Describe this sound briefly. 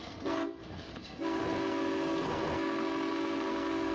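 Locomotive air horn on a GE 80-ton center-cab switcher sounding a chord in three blasts.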